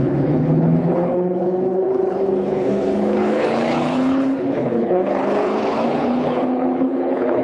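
Supercharged 4.6-litre V8 of a 2003 Ford Mustang SVT Cobra, breathing through a UPR X-pipe and MAC 3-inch cat-back exhaust, accelerating past. The engine note climbs in pitch, drops around three and a half to four and a half seconds in as the car goes by, then climbs again as it pulls away.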